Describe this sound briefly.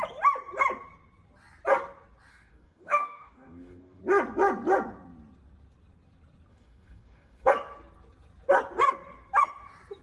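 German Shepherd guard-barking at an intruder: loud, sharp barks, some single and some in quick runs of two to four, with short pauses between.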